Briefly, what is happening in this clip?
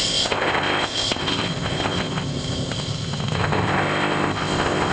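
A model plane's motor and propeller whining steadily through heavy wind rush on the onboard camera's microphone.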